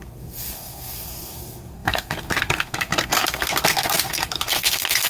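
Cocoa powder pouring from a foil ration packet into a cup with a faint hiss, then from about two seconds in the foil packet crinkling in rapid crackles and clicks as it is shaken empty over the cup.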